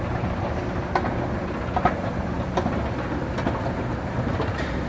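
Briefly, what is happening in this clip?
Otis escalator running: a steady low mechanical hum of the drive and moving steps.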